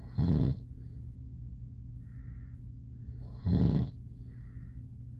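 A man snoring in bed: two loud snores about three seconds apart, with softer breathing between, over a steady low hum.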